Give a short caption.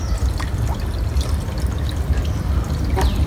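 Chickens foraging in leaf litter: faint scattered rustles and short high chirps over a low rumble on the microphone.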